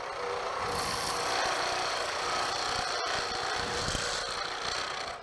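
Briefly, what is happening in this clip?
Drill bit in a lathe's tailstock chuck boring into a spinning mesquite blank, a loud steady rasping of the cutting.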